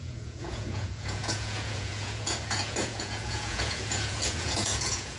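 Several sharp metallic clicks and taps from a spool of flux-core welding wire being handled at the spool holder inside a mini MIG welder's wire compartment. The loudest come about two and a half and four and a half seconds in, over a low steady hum.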